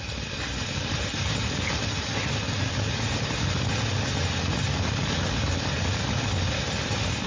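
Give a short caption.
Sky King 'Gold Feast' crackling fountain firework jetting sparks.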